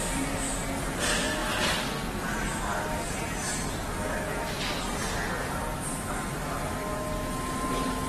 Hof van Busleyden, Mechelen, België - Tower bells
[Zoom H4n Pro] Bells of the tower as heard through sounds from the museum exhibitions.
Mechelen, Belgium, February 2019